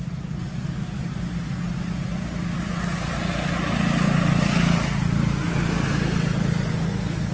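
Engine noise of a passing vehicle, swelling to a peak about halfway through and fading slowly again.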